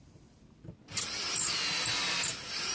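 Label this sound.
drill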